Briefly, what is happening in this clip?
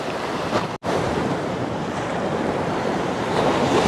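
Sea waves breaking and washing over the shore rocks.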